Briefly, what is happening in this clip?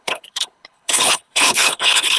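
A hand scraper scraping compacted, caked-on grass clippings off a Simplicity Regent mower deck's parts to break it free. It comes in quick runs of short strokes with brief pauses.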